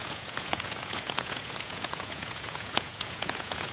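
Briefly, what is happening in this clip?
Rain falling steadily onto the water of a narrow ditch and the grassy bank: an even hiss with many small drop ticks.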